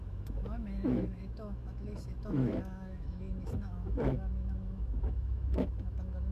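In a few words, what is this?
windshield wiper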